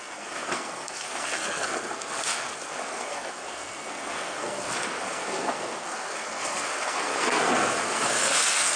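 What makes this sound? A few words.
waves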